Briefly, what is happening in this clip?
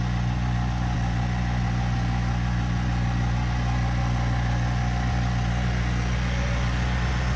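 A vehicle engine running steadily at low speed.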